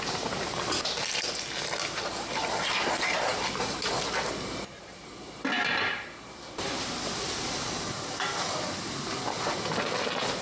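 Pot of somen noodles bubbling under a glass lid. About halfway through, the lid clanks loudly as it is lifted off. Chopsticks then stir the boiling noodles, with light clicks and scrapes against the pan.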